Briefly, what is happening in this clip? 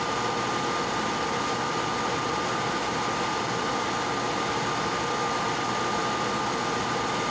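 Steady rushing air from a workbench fan or blower, with a constant high whine over it and no change in level.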